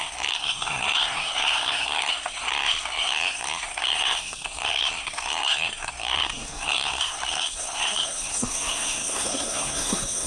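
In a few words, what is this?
frog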